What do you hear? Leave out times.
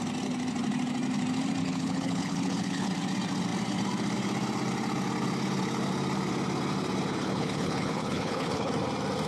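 Monster truck engine running steadily at low revs as the truck drives slowly off.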